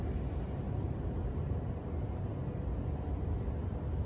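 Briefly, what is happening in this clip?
Steady low rumble of outdoor city background noise, heavy in the bass and unchanging.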